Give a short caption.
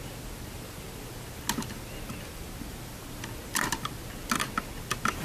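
Scattered small plastic clicks and taps as HO scale model train cars are handled at the coupler to uncouple a tanker car.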